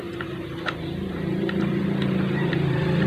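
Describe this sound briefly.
A motor vehicle's engine running and growing steadily louder as it draws near, with a few faint ticks of a screwdriver on a screw beside the sewing machine's rotary hook.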